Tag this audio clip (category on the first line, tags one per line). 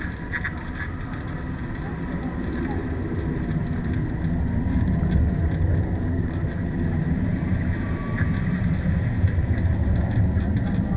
Soundscapes > Nature
phenological-recording
artistic-intervention
data-to-sound
nature
field-recording
sound-installation
weather-data
modified-soundscape
soundscape
Dendrophone
raspberry-pi
alice-holt-forest
natural-soundscape